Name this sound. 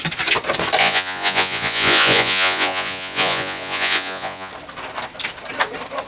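puzzle pieces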